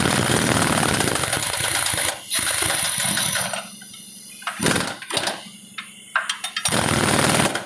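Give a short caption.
Pneumatic impact wrench hammering on the nuts of a truck's engine and transmission mount bolts, with air hissing. It runs in bursts.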